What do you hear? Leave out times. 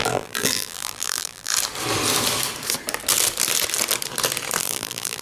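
Baking paper crinkling and rustling in irregular crackles as it is gripped and folded back from a cake being cut with a knife.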